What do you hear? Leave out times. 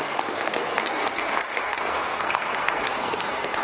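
Audience applauding: many hands clapping in a dense, steady patter, greeting a speaker called to the stage.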